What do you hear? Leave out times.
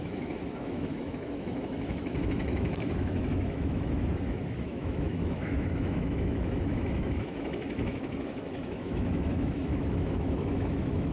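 A steady low rumble of a large ship under way.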